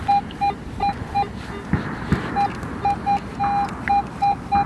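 Garrett metal detector giving a run of short, same-pitched beeps, about three a second with a brief pause in the middle and one longer beep, as its coil sweeps back and forth over a freshly dug hole. The jumpy, repeated signal comes from several metal targets lying close together in the ground.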